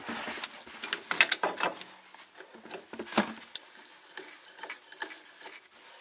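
A steel C-clamp being set over a rear brake caliper and its screw turned against the piston: irregular metal clicks and knocks, the loudest about one and three seconds in.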